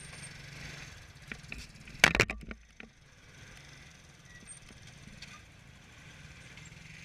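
Small motorbike engine running steadily at low revs, with one loud clattering clunk a little over two seconds in.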